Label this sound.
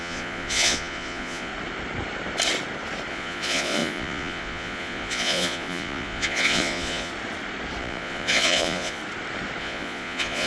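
scraping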